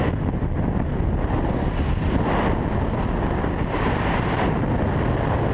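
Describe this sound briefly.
Freefall wind blasting over the skydiver's camera microphone, loud and steady.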